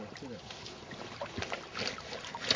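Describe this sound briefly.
River water lapping and trickling, with intermittent faint, unclear voices and a few sharp clicks.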